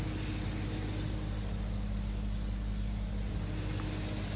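Jeep Cherokee XJ engine idling steadily after a cold start in freezing weather.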